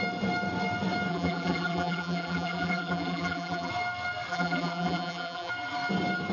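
A loud, steady horn tone held unbroken, with no change in pitch, over loud noise from the crowd of spectators.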